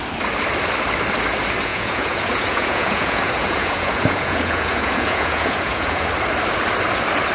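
Fast-flowing river water rushing steadily, a little louder from about half a second in.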